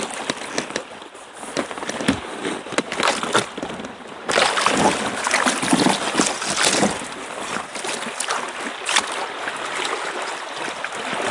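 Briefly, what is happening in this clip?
Water sloshing and trickling around a kayak, with irregular sharp knocks and clicks.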